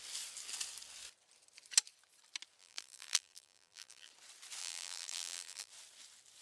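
Dry fallen leaves rustling and crunching underfoot, cut off abruptly, then a handful of sharp separate clicks and snaps, then another burst of rustling in the leaves about four and a half seconds in.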